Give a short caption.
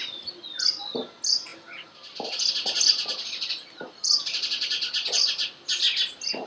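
Small birds chirping, many short high calls in quick irregular runs.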